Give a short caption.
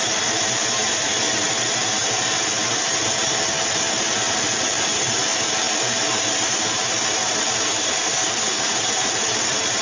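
Stand-mounted pet grooming dryer blowing steadily: an even, loud rush of air with a faint steady whine.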